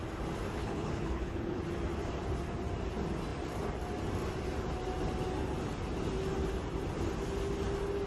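R142A subway car heard from inside while under way: a steady rumble of wheels on rail, with a steady hum running through it.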